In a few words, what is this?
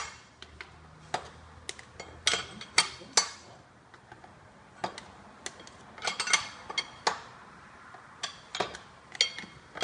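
hand tools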